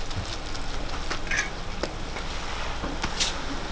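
Sweet-pumpkin hotteok sizzling steadily in oil on a flat griddle, the dough flattened under stainless-steel hotteok presses, with a few short clicks through the hiss.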